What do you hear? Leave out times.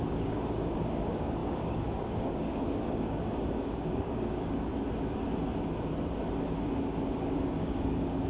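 Berlin U-Bahn class H train running through a tunnel, heard from inside the car: a steady rumble of wheels and running gear with a constant low hum from the drive.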